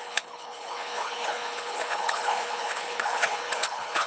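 Butter knife slicing a banana on a plastic cutting board: irregular light taps and clicks of the blade against the board, over a faint steady hum.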